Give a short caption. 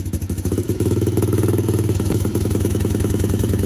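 A 125cc pit bike's single-cylinder four-stroke engine being started on choke.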